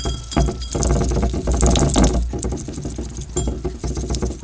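Wet, sticky slime mixture being stirred and smeared against the inside of a glass bowl, with a stream of small squelching clicks that thicken into a dense stretch about a second in.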